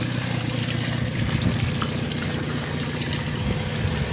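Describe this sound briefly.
Water pouring and trickling out of an SUV's floor drain holes as its flooded cabin empties, over the steady hum of an idling engine.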